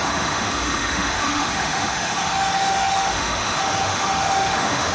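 Steady rushing noise of a yacht engine room's machinery and ventilation, an even hiss with a faint steady whine that comes in about one and a half seconds in.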